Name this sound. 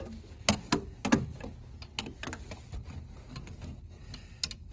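handling clicks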